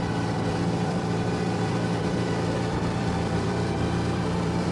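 Outboard motor running steadily at speed under the load of towing an inflatable tube, a constant low engine hum with a steady hiss of wind and rushing water over it.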